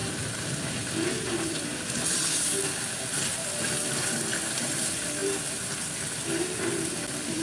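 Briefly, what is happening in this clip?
Pot of tomatoes in water simmering on the stove with a steady sizzling hiss.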